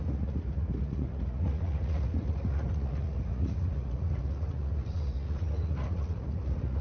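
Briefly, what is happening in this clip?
Mercedes-Benz OH 1521 bus's diesel engine running under way, a steady low rumble heard on board, with many small knocks and rattles from the bus body.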